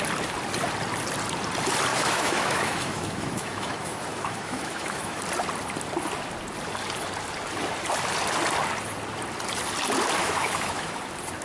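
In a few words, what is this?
waves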